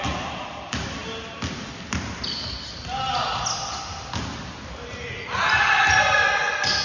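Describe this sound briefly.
Basketball game in a large gym: a basketball dribbled and bouncing on a hardwood court, players shouting to one another, and short high squeaks of sneakers on the floor, echoing in the hall.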